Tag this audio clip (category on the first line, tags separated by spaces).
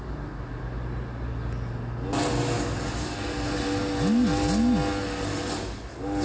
Sound effects > Human sounds and actions
mower grass